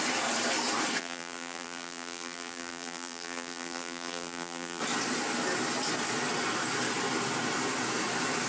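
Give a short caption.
A steady rushing hiss.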